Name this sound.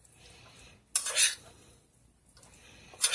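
spoon and pot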